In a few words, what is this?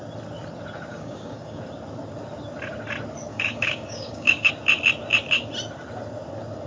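reeds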